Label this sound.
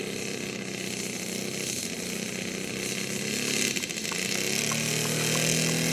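model aircraft engine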